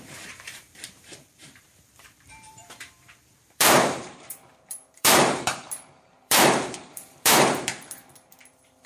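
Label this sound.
gunshot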